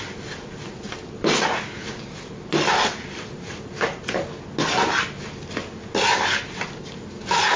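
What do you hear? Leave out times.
Metal spoon stirring and folding snow ice cream in a plastic mixing bowl.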